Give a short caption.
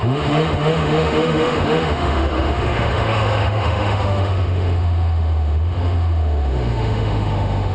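Snowmobile engine under load on a steep snow climb, heard from the rider's seat.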